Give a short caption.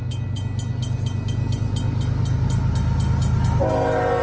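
A CN GE ES44AC locomotive's Nathan K5HL horn sounds two blasts.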